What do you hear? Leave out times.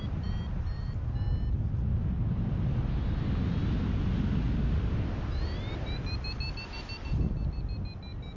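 Wind rushing over the microphone in flight, with a paragliding variometer sounding its climb tone.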